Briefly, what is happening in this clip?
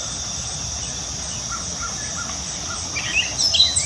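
Dawn chorus.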